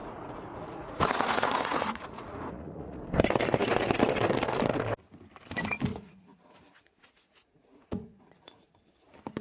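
Objects being crushed under a car tyre. Two loud stretches of dense crackling come first. Then sticks of sidewalk chalk crack and snap in scattered sharp breaks as the tyre rolls over them.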